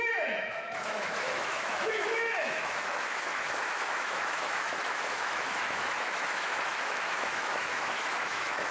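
Congregation applauding, starting about half a second in and holding steady.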